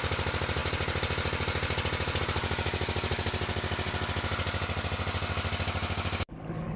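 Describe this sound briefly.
Stationary engine of a generator set running steadily under load, with a fast, even knocking beat.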